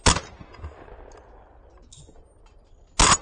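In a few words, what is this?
shotgun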